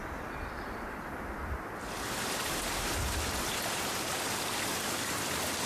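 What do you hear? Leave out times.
Steady rushing outdoor ambience with no distinct events, like distant running water.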